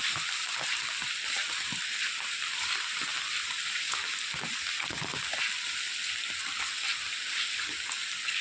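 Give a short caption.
Heavy rain falling onto standing floodwater and foliage.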